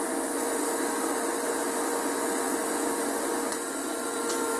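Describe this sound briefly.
TIG welding arc on steel, hissing steadily with a constant electrical hum as filler rod is fed in to plug-weld a damaged bolt hole shut.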